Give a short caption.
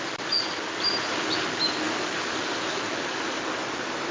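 Small waves washing steadily onto a sandy beach.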